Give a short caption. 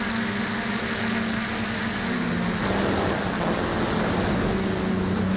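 DJI F450 quadcopter's four brushless motors and propellers, heard from the camera mounted on the frame, giving a steady buzzing drone.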